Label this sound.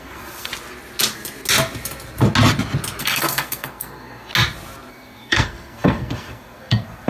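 sink cover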